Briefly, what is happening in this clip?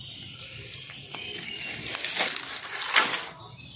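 Dry twigs and straw rustling and snapping as they are pushed into a clay-pot mud stove.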